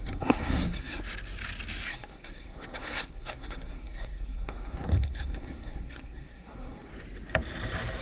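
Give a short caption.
Rustling and rubbing of a braided guy rope being wrapped and tied around a wooden post by hand, with a few sharp clicks and dull knocks.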